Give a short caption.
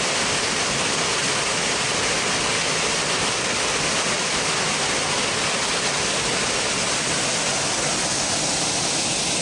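Waterfall pouring into a pool.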